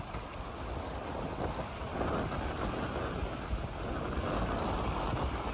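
Wind buffeting the microphone over the wash of surf on a beach, the surf swelling about two seconds in and again near the end.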